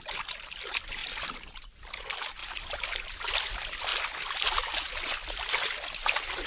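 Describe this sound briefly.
Water splashing and churning in shallow water as a freshly caught fish is rinsed and flaps about in it.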